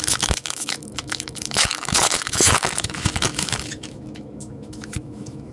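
Foil wrapper of a hockey card pack being torn open and crinkled: a dense crackling rip lasting about four seconds, loudest near the end, then a few faint clicks as the cards are handled.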